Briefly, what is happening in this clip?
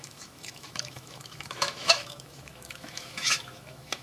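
Eating sounds of curry noodle soup and fried chicken: repeated short clinks and scrapes of a fork, spoon and tongs against bowls and a metal wok, with brief slurps of broth and noodles and chewing, over a steady low hum.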